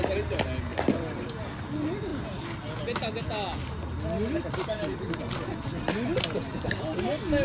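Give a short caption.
Players calling and shouting across a baseball field, with many voices overlapping.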